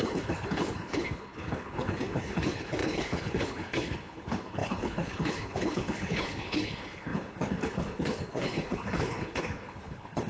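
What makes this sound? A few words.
train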